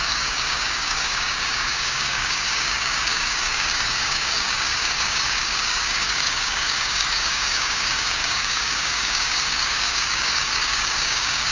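Chopped onion sautéing in rendered meat fat in a hot pan, a steady, even sizzle.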